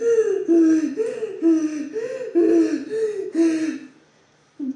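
A child's voice imitating a bird: a run of two-note calls, a higher note dropping to a lower one, repeated about once a second for some four seconds, then one short call near the end.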